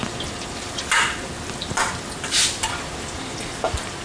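A metal spoon clinks against a plate and the pot in a few sharp taps, the loudest about a second in, as deep-fried chicken pieces are scooped out of hot oil.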